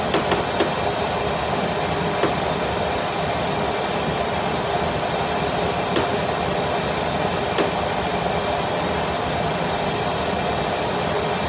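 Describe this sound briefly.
Steady background hiss with a few faint light taps and clicks, five or so scattered through it, from small objects being handled on a tabletop.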